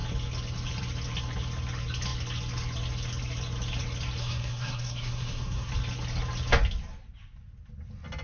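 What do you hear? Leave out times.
Dishwasher starting its cycle, heard from inside the tub: a steady low hum with water running.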